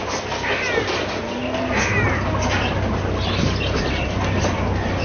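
Young Kota male goats bleating in a milling herd, with two short high calls about one and two seconds in. Scattered light taps of hooves on paving run underneath.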